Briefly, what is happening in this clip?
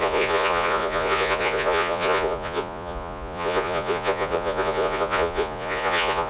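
Steady fast typing on a stock, unlubricated electro-capacitive (Topre-style) keyboard: a dense run of soft key presses.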